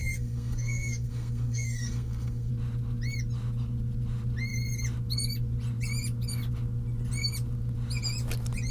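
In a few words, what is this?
bird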